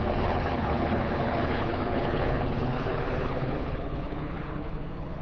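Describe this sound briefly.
UH-60 Black Hawk helicopter flying low overhead.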